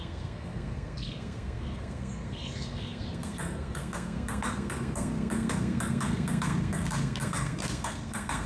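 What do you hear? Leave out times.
Table tennis forehand rally.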